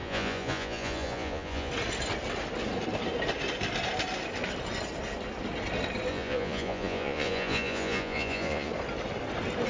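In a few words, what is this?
steam train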